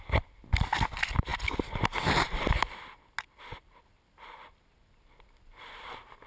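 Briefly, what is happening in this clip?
Scraping and knocking on a GoPro strapped to a Labrador retriever's back as the dog moves and is handled.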